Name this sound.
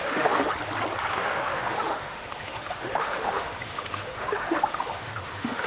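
waves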